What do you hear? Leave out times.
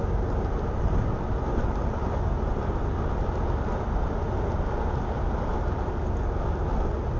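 Triumph Spitfire 1500's 1.5-litre four-cylinder engine cruising steadily at motorway speed, heard from inside the car along with road and wind noise.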